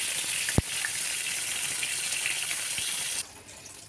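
Eggplant slices coated in salt and turmeric sizzling steadily in shallow oil in a karai, with one sharp click about a second in. The sizzle cuts off suddenly shortly before the end.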